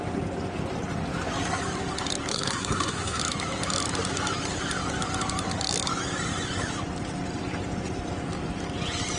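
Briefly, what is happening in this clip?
Boat motor running steadily in gear at trolling speed.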